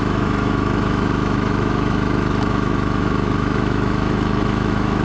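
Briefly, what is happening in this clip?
Snowblower's gasoline engine running steadily under load while the machine clears and throws snow, its hum holding one even pitch.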